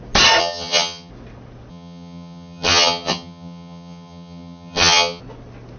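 Four shots from an Umarex Makarov ULTRA CO2 blowback 4.5 mm BB pistol, about two seconds apart. Each is a sharp crack with a short metallic ring as the BB strikes the tin cans. The first two shots are each followed by a smaller knock.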